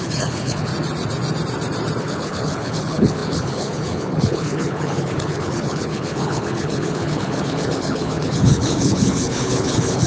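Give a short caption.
A metal blade scraping loosened rust off wet, acid-soaked steel car-jack parts in quick repeated strokes.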